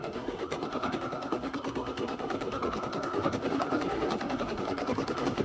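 Brother PE800 embroidery machine stitching: a noisy, rapid, even clatter of needle strokes over a steady motor whine that wavers slightly in pitch.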